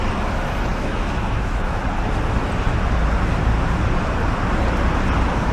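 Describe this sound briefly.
City street traffic.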